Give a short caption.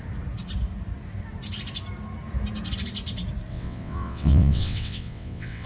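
Birds calling repeatedly, short harsh calls again and again, with a few short low rumbles.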